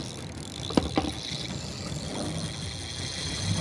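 Fishing boat's engine running steadily, with two sharp knocks about a second in.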